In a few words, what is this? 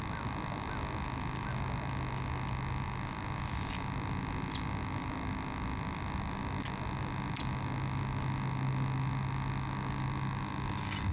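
electric hum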